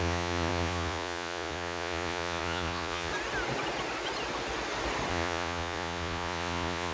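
Sea surf washing onto a sandy beach, a steady rush of breaking waves with wind on the microphone. A low hum stops about half a second in.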